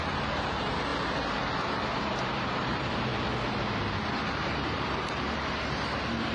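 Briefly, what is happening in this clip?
Steady street traffic noise, an even rush with a low hum and no distinct events.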